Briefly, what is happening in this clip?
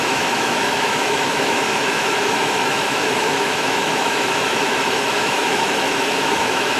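Large pet grooming dryer blowing steadily: an even rush of air with a faint steady whine in it, holding at one level throughout.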